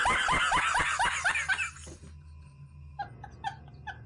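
A man laughing hard: a fast run of loud 'ha-ha' laughs, each one falling in pitch. After a short break about two seconds in, he goes on with higher-pitched, breathy laughs about four a second.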